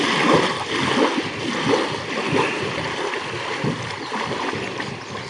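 Shallow river water sloshing and splashing against a truck inner tube with a person standing on it, in quick irregular laps.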